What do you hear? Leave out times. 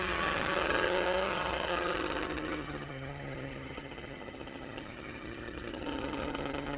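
Off-road vehicle engine revving up and down again and again, its pitch rising and falling in repeated sweeps, with wind rumbling on a helmet-mounted microphone.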